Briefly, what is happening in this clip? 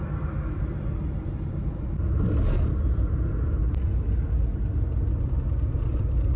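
Steady low rumble of a moving car's engine and tyres, heard from inside the cab's back seat.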